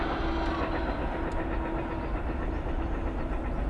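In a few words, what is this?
train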